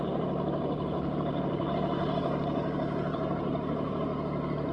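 Boat engine running steadily under way, with the rush of water along the hull and wake.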